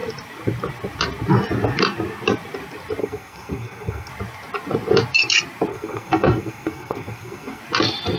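A key picking and scraping at sticky tape on a cardboard figure box: irregular clicks, taps and scratches, with a longer scraping, tearing stretch near the end as the tape gives way.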